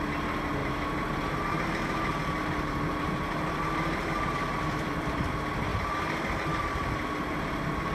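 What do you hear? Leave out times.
Heavy diesel engine running steadily at idle during the handling of a Mk3 railway coach for road loading.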